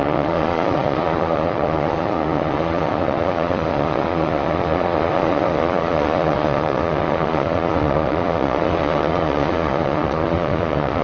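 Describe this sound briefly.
Heavy open-pit lignite-mine machinery and its conveyor belts running: a steady mechanical rumble with a few held humming tones on top.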